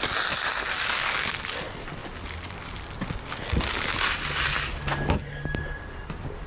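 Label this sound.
plastic wrap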